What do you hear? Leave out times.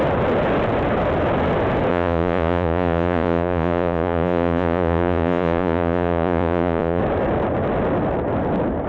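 Loud wind rushing over the microphone of the onboard camera on a Radian Pro electric glider, gliding with its motor off.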